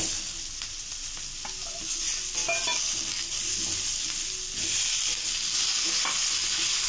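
Cubed chayote and tomato pieces sizzling as they fry in hot oil in an iron kadai, stirred with a steel spoon that clicks against the pan a few times. The sizzle grows louder about four and a half seconds in, as the wet tomatoes go in.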